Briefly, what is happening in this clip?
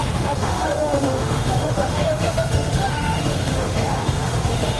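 A woman talking into a handheld microphone over a steady low rumble of street traffic and background chatter.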